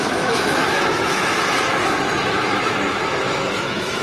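Small scratchbuilt gas-turbine engine (about 9 kg thrust) of a 1/9.5-scale RC Saab 37 Viggen model jet, a steady turbine whine and rush as it flies overhead, slowly fading as it moves away.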